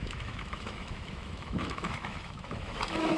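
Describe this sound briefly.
Downhill mountain bike descending a rough dirt trail at speed: tyres rumbling over dirt, roots and rocks, with the chain and frame rattling and knocking on the bumps and wind on the microphone.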